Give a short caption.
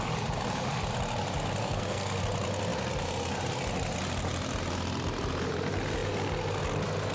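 Big mega truck engine running at idle, steady and loud.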